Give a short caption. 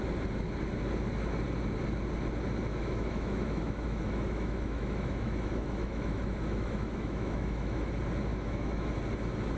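Single-engine light airplane's piston engine and propeller running steadily, heard inside the cabin, with a constant drone and rush of air.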